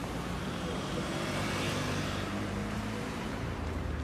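Small motor scooter passing by on the road, its engine and tyres growing louder to a peak about two seconds in, then fading as it goes past.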